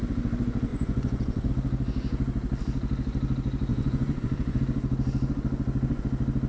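KTM 690 single-cylinder motorcycle engine idling steadily, with an even, fast pulsing beat at a constant pitch.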